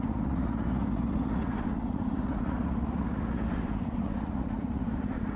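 Honda CBR600RR sport bike's inline-four engine idling steadily.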